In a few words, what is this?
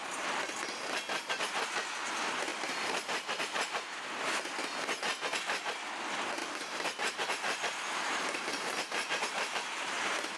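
freight train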